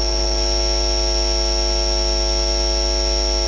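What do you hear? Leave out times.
Steady electrical mains hum with a stack of steady overtones.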